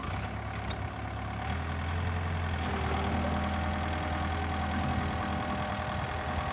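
Diesel engine of a Takeuchi TB153FR mini excavator running steadily at low revs, with one sharp click about half a second in.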